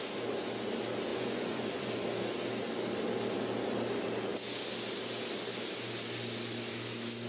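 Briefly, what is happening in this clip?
Air-fed paint spray gun hissing steadily as clear coat is sprayed, the hiss dipping briefly now and then as the trigger is eased, over a steady low hum.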